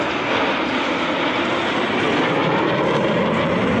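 Jet noise from a four-ship diamond formation of F-16 Fighting Falcons passing overhead: a loud, steady rushing sound that grows a little fuller toward the end.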